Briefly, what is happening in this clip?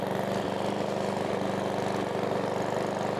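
Petrol walk-behind lawn mower engine running at a steady pitch while cutting tall grass.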